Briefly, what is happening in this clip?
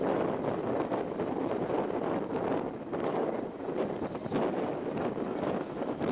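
A moving passenger train heard from a carriage window: a steady rumbling rush of running noise with wind buffeting the microphone, broken by scattered sharp clicks.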